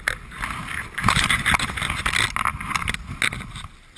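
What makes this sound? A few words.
snowboard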